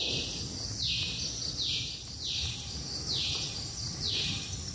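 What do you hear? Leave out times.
Cicadas in a teak forest calling in a high, pulsing chorus.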